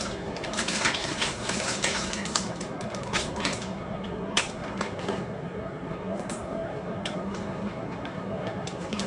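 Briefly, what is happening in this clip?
Plastic crinkling and clicking from handling an Epson 001 ink bottle and its clear plastic cap.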